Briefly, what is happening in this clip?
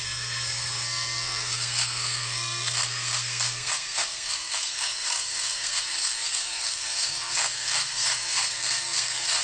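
Electric beard trimmer running with a steady buzzing hum while it is pushed through a full beard under the jaw and down the neck.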